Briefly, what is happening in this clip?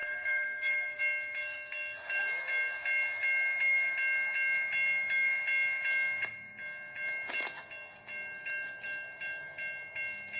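A model-railroad sound unit plays a railroad warning bell.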